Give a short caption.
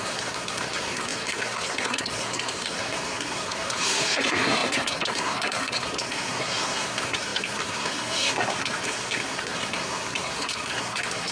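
Water trickling steadily.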